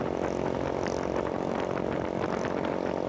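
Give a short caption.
Small motor scooter's engine running steadily at cruising speed, heard from the rider's seat, with wind rushing over the microphone.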